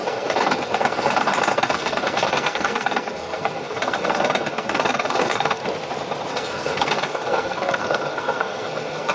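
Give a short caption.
Cabin noise inside a Volvo Olympian double-decker bus: the engine running under a steady rattle of the body panels and windows.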